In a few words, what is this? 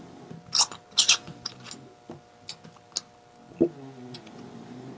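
watch handling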